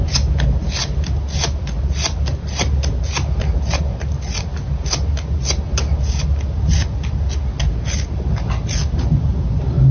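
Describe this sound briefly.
Adhesive grip tape being peeled off a zirconium slider fidget.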